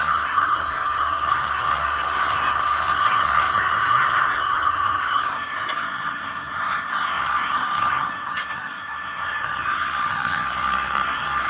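Old farm tractor running along the road, its engine steady with a high whine. The whine sinks slightly in pitch, drops lower and quieter about six seconds in, then slowly climbs again.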